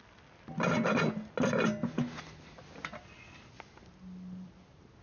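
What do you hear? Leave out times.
Metal cookware clattering: pots, lids and utensils knocked and clinked together in four short bursts.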